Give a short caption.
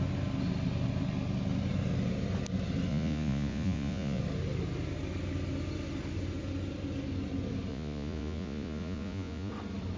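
2001 Ford F-550 Super Duty truck's engine idling steadily.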